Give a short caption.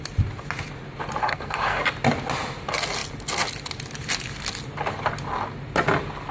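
Clear plastic packaging crinkling and rattling as a toy shark and its remote control are handled and pulled from a plastic blister tray, with irregular clicks and light knocks on the table.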